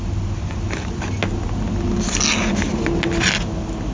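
Light handling noise of a small styrene plastic model part being turned over on a cutting mat: a few faint clicks and two brief scrapes, over a steady low hum.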